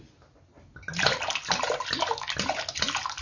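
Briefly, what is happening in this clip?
White wine poured from a bottle into a stainless steel pot, splashing into the pan juices around a braised moose roast.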